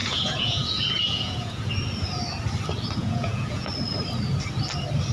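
Birds chirping in short gliding calls, over a few light clicks and rustles of dry twigs as a bundle of firewood sticks is tied together, with one sharper click near the end.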